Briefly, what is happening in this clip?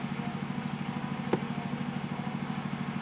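Diesel generator set running steadily at constant speed, a low, even engine drone.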